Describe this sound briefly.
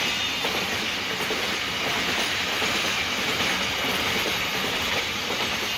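Container freight train hauled by twin WCAM-3 electric locomotives passing close at speed: a loud, steady rumble of wheels on rail with a dense clatter over the rail joints.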